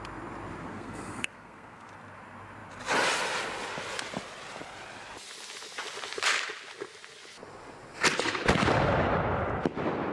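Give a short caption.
A 200 mm (8-inch) aerial firework shell.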